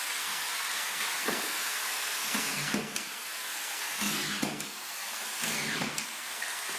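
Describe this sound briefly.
Corded power screw gun running continuously while screws are driven one after another through new plywood into the subfloor.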